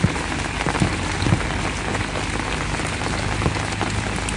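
Heavy rain falling steadily on wet ground, leaves and trees, with a few sharp taps of drops; the loudest tap comes about a quarter second in.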